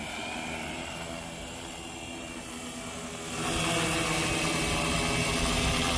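Quadcopter drone's electric motors and propellers spinning after arming, a steady hum of several tones; about three and a half seconds in they spin up louder as the drone lifts off and climbs on its own.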